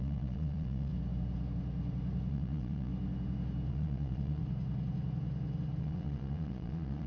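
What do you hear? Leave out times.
Electric train running along the track, heard from inside near the cab.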